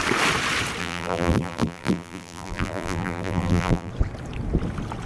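Splash of a sea kayak capsizing, then three quick sharp knocks on the upturned hull from underneath, about a quarter second apart: the capsized paddler's signal asking for a bow rescue. Water slops around the boats afterwards.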